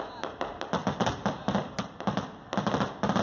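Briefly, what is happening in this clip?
Aerial fireworks display.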